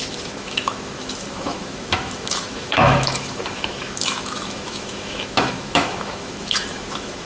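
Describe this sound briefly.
Close-up eating sounds from someone eating fish curry and rice by hand: wet chewing and smacking with irregular sharp clicks.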